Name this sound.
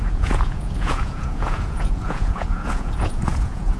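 footsteps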